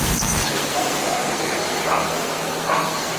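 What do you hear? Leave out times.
Outdoor rural ambience: a steady hiss of open air with a few faint bird chirps.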